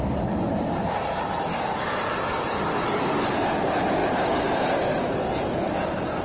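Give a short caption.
F/A-18 Hornet and Super Hornet fighter jets taking off in afterburner one after another: a loud, continuous jet roar that swells and changes character several times as successive jets go by.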